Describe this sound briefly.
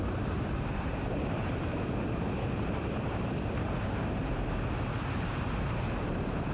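BMW E30's M20 straight-six engine running at speed on track, with steady wind rushing over the hood-mounted camera.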